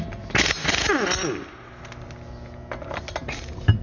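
Pneumatic impact wrench spinning lug nuts off a car wheel in loud bursts, then winding down with a falling pitch. Light clinks follow, and a dull knock near the end as the wheel comes off the hub.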